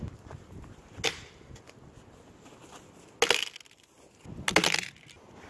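Dead wood cracking and crunching in three short cracks: a faint one early and two louder ones just past the middle, about a second and a half apart.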